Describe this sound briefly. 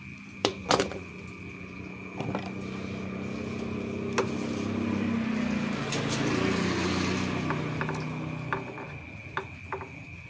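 Clicks and taps of small plastic parts of a washing machine's door-switch assembly being handled.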